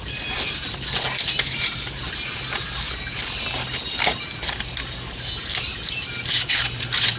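Paper strips and tape being handled, giving faint, irregular crinkles, rustles and sharp clicks, over a steady low hum.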